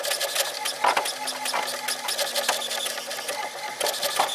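HP OfficeJet Pro 8024 inkjet printer printing its printhead alignment page: the print carriage and paper feed whirr steadily, with many sharp clicks, a strong one about half a second in.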